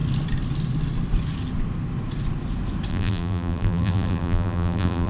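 Players moving on foot with their gear: scattered light taps and clicks of footsteps and equipment over a steady low rumble.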